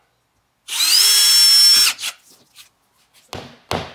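A cordless drill runs for about a second, its motor whine rising and then holding steady as it bores a hole into the wall. Near the end a claw hammer taps the wall three times in quick succession.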